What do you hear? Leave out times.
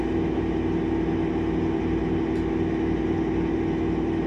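Steady machine hum with an even low throb underneath, unchanging in level; a few faint clicks.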